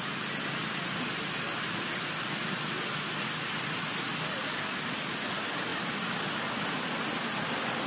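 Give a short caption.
Insect chorus in the trees, a steady unbroken high-pitched drone, over a faint low rumble of background noise.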